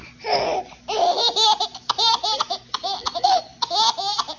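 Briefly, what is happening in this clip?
A baby laughing.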